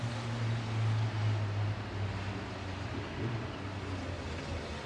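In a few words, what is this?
engine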